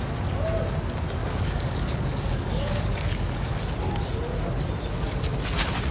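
Several short, soft cooing calls, each a brief rise and fall, spaced a second or two apart, from a dove or from the macaques. A brief burst of rustling and clicks about six seconds in is the loudest moment.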